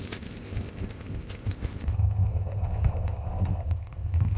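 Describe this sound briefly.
Wind buffeting an action camera's microphone over the rattle and rumble of a 2008 Intense Tracer mountain bike on a rough, rocky descent.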